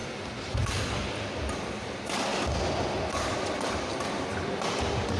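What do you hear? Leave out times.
Badminton rally.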